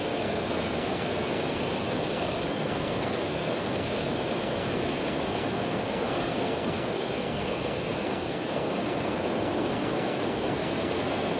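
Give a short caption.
Skyranger microlight's engine and propeller droning steadily in cruise, heard from on board, with a rushing noise of wind over the aircraft.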